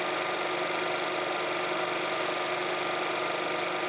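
Film projector running steadily, a continuous mechanical whirr and clatter with a fixed hum.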